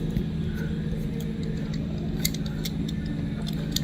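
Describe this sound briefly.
A few faint, scattered clicks and taps as fingers handle and turn a small Tomica die-cast toy car, over a steady low room hum.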